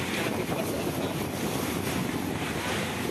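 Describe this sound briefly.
Wind buffeting the microphone aboard a fishing boat underway in choppy sea, a steady dense rumble with waves washing around the hull.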